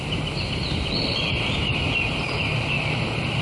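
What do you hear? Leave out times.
Outdoor ambience: birds calling over a steady low rumble.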